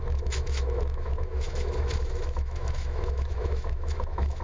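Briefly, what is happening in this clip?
A truck driving through deep snow: a steady low rumble of engine and road noise with a constant hum, and scattered sharp ticks of spraying snow striking the side-mounted camera.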